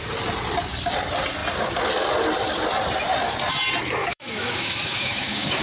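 Water spraying from a hose and splashing onto a steel truck diesel tank as it is washed: a steady hiss, cut off abruptly for a moment about four seconds in.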